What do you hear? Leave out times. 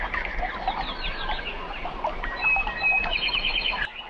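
Birds chirping and calling in the background: a mix of short whistles, chirps and quick trills.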